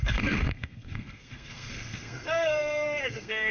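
A man whooping for joy in long held cries, one trailing off just after the start and another about two and a half seconds in, over the rushing wind and water of a sailing catamaran at speed. A loud low rumble of wind buffeting the microphone comes about half a second in.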